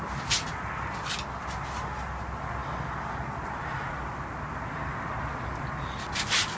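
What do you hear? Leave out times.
Light, scattered clicks and taps from handling a plastic pocket pH meter and plastic cups of water, over a low steady room hiss.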